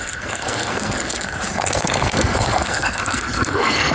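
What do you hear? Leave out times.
Two bluetick coonhounds moving through dry grass close by: rustling and panting.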